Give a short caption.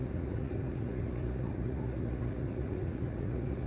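Aquarium pump running with a steady low hum and a faint rushing hiss.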